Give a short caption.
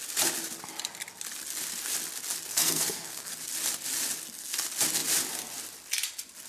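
Thin plastic bag crinkling and rustling as it is torn open and pulled off a drum shell, with many sharp crackles.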